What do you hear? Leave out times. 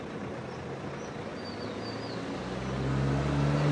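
Road vehicles: a steady engine rumble.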